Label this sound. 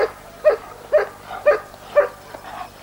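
dog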